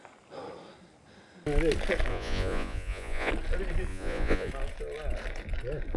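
Mountain bikes rolling on a gravel track, starting abruptly a little under two seconds in: scattered crunching clicks from the tyres, with a constant low rumble and riders' voices talking.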